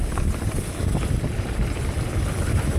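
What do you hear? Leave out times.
Mountain bike being ridden down a trail: wind buffeting the microphone over a steady rumble of tyre noise, with frequent knocks and rattles from the bike over bumps.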